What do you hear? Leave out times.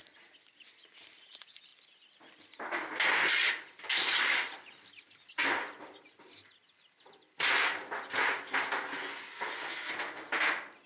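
Broiler chicks peeping softly.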